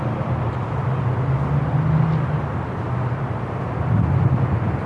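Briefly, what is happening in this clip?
Steady low hum of an idling vehicle engine under even outdoor background noise.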